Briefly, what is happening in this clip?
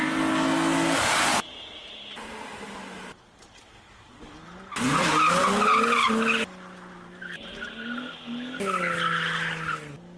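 Nissan 350Z's V6 with an aftermarket exhaust, revving up and down as it is driven hard.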